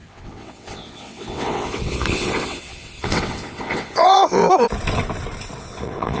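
Mountain bike tyres rolling and skidding over a dirt pump track, a rough rumble that grows as the rider comes closer. About four seconds in, a person gives one short, loud shout.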